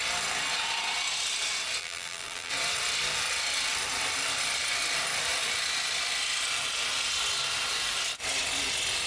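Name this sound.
power saw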